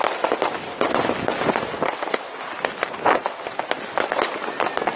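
Fireworks and firecrackers going off: a dense, irregular string of sharp bangs, several a second, some loud and close, others fainter, over a continuous background crackle.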